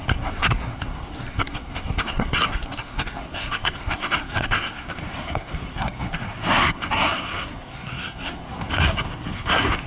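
A hooked fish being reeled to the side of a kayak on a spinning reel: irregular clicks and short rustling bursts, with the fish splashing at the surface near the end.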